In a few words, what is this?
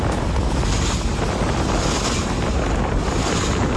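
wind and water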